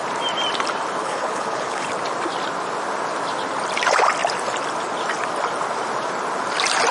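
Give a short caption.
Lakeside ambience: a steady hiss of moving water, with a few sharp clicks.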